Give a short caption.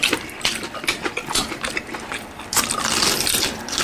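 Close-miked mukbang eating sounds.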